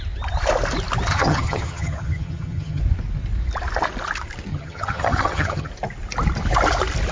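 A large hooked fish splashing and thrashing at the water's surface while it is reeled in; the splashes grow louder near the end as it reaches the side of the aluminium boat.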